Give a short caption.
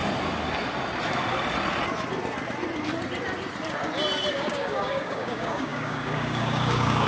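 Roadside traffic and people talking.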